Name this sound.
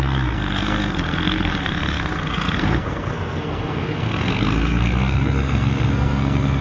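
tractor engine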